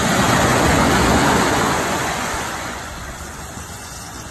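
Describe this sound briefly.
A wave breaking on the beach and washing up the sand.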